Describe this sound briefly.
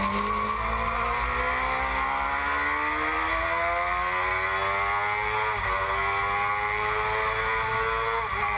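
Suzuki sport bike's inline-four engine at full racing load.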